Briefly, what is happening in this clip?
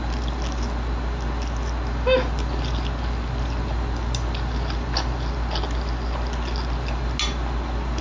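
Close-up mukbang eating sounds: a mouth chewing and sucking in stir-fried instant noodles (Pancit Canton) from chopsticks, with many small wet clicks over a steady low hum.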